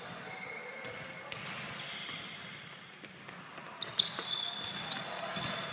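Basketball play on an indoor court: sneakers squeaking on the gym floor and a basketball bouncing, with three sharp hits in the second half.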